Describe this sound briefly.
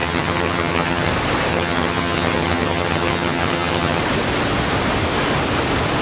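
Bypass water pouring down a concrete dam spillway: a steady, loud rush that does not let up.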